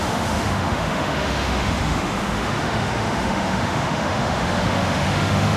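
Bus engine running steadily, with a hiss starting near the end of the stretch and a faint rising tone under it.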